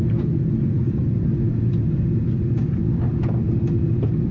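Cabin noise inside a Boeing 777-300ER during the approach: a steady, loud low rumble of the engines and airflow, with a few faint clicks in the middle.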